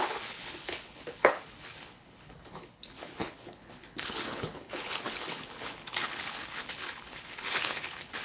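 Clear plastic wrapping crinkling and cardboard rustling as small parts are pulled from their packaging, with a sharp knock a little under one and a half seconds in.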